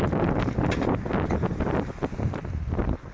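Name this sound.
microphone noise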